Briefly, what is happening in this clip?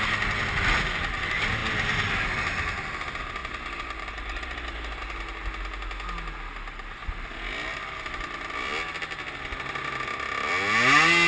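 Derbi Senda moped's two-stroke engine under way.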